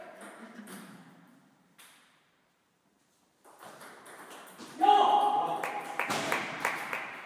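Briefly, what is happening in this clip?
Table tennis ball clicking back and forth between rackets and table in rallies, with voices calling out loudly between points.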